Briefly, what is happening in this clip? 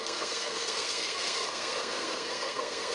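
CC 201 diesel-electric locomotive running steadily as it hauls passenger coaches slowly past, with its wheels rolling over the rails.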